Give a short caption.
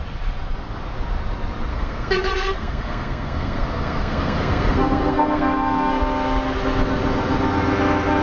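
Passing trucks sounding multi-tone air horns over diesel engine noise.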